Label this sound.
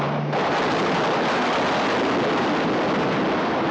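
jeep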